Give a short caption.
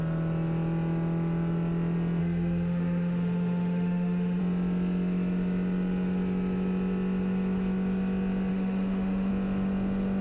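Peugeot 205 GTI race car's four-cylinder petrol engine heard from inside the stripped cabin under hard acceleration.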